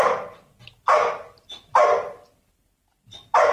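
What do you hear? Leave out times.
A dog barking.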